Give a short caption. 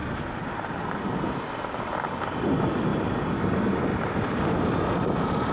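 A motor vehicle running, a steady quiet noise without a clear engine note.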